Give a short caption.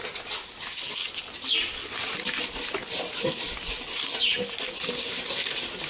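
A knife scraping and cutting the peel off raw cassava roots, in short rasping strokes.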